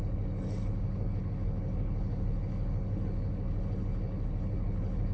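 Truck engine idling steadily: a constant low rumble while the truck stands stopped.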